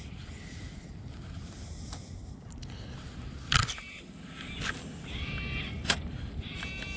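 Steady low wind rumble on a chest-mounted action camera, with one sharp click from the spinning reel being handled about three and a half seconds in. In the second half an animal calls repeatedly in short, pitched cries.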